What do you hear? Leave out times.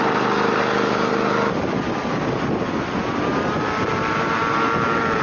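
Christy 6146 FC hovercraft's engine and caged propeller running hard.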